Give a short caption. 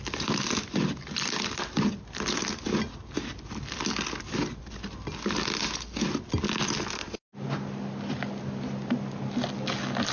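Slime being kneaded, squeezed and stretched by hand in a glass bowl: sticky crackling, snapping and tearing sounds.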